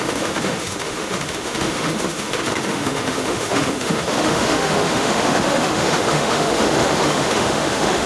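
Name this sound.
rain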